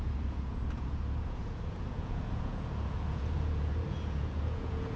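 Steady low outdoor rumble of background ambience, with a faint short high chirp about four seconds in.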